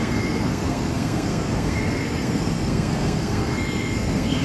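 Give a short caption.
A steady low rumble of moving walkways and the tunnel's air handling.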